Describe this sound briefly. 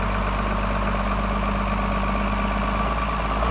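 Case MX110 tractor engine running steadily under load while pulling an umbilical slurry hose.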